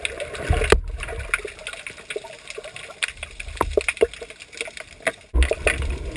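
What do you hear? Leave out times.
Water sloshing and gurgling, heard muffled through a GoPro's waterproof housing held just under the sea surface, with irregular clicks and knocks against the housing as the speargun it is mounted on is handled.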